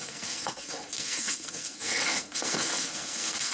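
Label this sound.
packaging wrap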